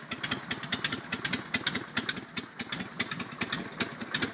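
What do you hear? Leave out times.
Harley-Davidson V-twin engine of a custom chopper idling with open exhaust pipes, a steady stream of exhaust pulses.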